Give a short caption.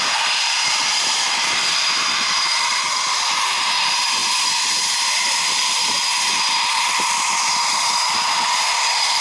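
A Transall C-160's Rolls-Royce Tyne turboprops and a taxiing Eurofighter Typhoon's jet engines running on the ground. The noise is loud and steady, with a high, steady whine over it.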